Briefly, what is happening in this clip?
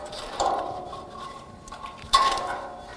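A wiring harness and its plastic plugs knocking and scraping against a steel bumper as the harness is fed through it: a few light knocks, two of them leaving the metal ringing briefly.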